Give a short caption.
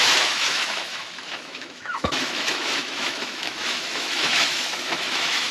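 Wood shavings being shaken out of a plastic bag onto a coop floor: repeated rustling swishes of falling shavings and crinkling bag.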